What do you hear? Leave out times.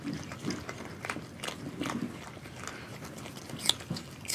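Virginia opossums chewing and smacking food from a plastic dish: an irregular run of small wet clicks and smacks, with a few louder ones.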